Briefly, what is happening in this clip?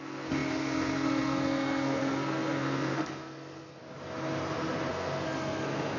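Doosan DX225LC excavator's diesel engine and hydraulics running under load with a steady whine while driving an SW1100 hydraulic wedge splitter into a drilled hole to crack the rock.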